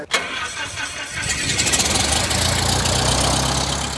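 Single-engine Cessna trainer's piston engine starting and running with its propeller turning: it comes in about one and a half seconds in, gets louder, then holds a steady idle.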